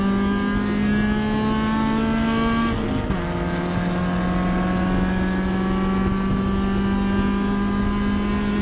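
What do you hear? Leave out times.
Race car engine heard from inside the cockpit, pulling hard.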